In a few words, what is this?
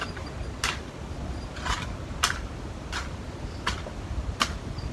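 hoe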